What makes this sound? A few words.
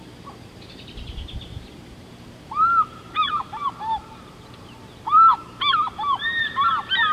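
bird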